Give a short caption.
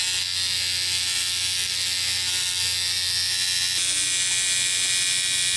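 Stingray X2 rotary tattoo machine running steadily at 8.5 volts, a constant electric buzz, with its gib screw backed out about three full turns to soften the needle stroke.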